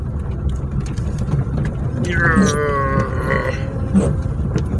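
Inside a moving car's cabin on a rough dirt track in rain: steady low engine and road rumble with scattered ticks of rain and small knocks. About two seconds in, a wavering vocal sound rises above it for just over a second.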